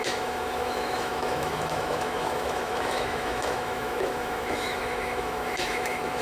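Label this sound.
spatula stirring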